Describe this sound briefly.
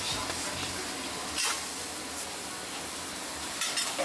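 Food sizzling on a steel flat-top griddle while a metal spatula scrapes and clacks against the griddle surface again and again.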